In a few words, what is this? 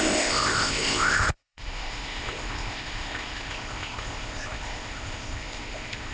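rooster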